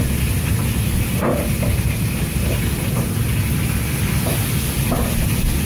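Meat sizzling in a hot frying pan, a steady hiss, with a few sharp clinks of metal tongs against the pan as the meat is turned, the loudest about a second in.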